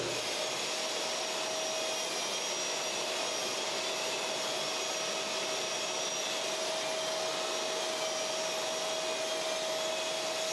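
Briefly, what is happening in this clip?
Flex Giraffe long-reach drywall sander running steadily against a filled plasterboard wall, with the dust extractor sucking the dust away through its hose. The motor sound is steady and loud.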